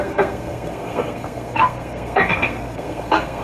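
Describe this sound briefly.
Glass lid rattling on a stainless steel pot of boiling rice, about ten irregular light clinks, some ringing briefly, as the boil lifts the lid.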